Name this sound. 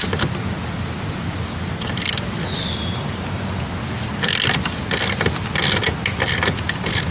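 ratchet wrench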